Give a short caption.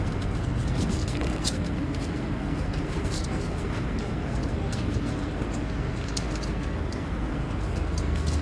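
Scattered small ticks and scratches from a Chihuahua–Shih Tzu mix puppy pawing and nosing at a fluffy rug, over a steady low hum.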